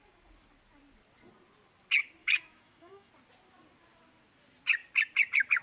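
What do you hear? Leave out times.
Young yellow-vented bulbul calling.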